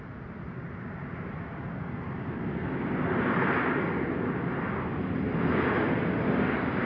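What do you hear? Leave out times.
Large-scale radio-controlled T-45 Goshawk model jet in flight.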